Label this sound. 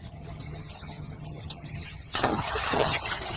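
water splash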